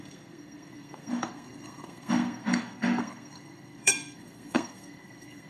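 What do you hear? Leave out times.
Metal spoon knocking against a glass mixing bowl while stirring flour: a run of dull knocks.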